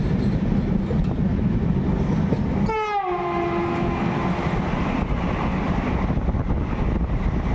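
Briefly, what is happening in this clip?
Indian Railways express train running with a steady rumble and wind noise.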